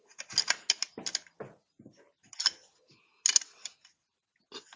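A steel wrench clinking and clicking against the bolts and chain of a homemade angle-grinder chainsaw as the chain bar is tightened, in about seven short bursts of metallic rattling.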